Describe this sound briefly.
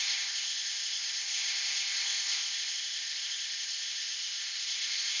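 Milling machine spindle running while a drill cuts into the edge of a metal plate: a steady hiss of cutting over a thin whine.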